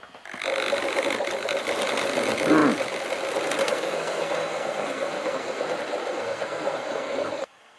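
Electric model railway locomotive running along the track: a steady motor whirr with wheels rattling over the rails. It cuts off suddenly near the end.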